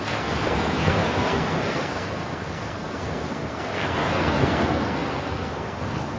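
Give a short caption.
Ocean waves washing in over a steady rush of surf.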